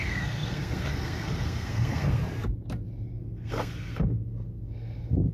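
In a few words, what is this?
sunroof motor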